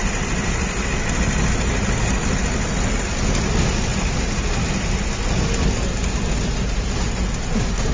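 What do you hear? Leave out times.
Bus engine and road noise from inside the cabin, running steadily.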